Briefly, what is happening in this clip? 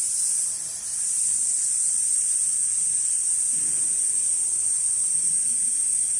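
Large-format automatic pattern sewing machine running.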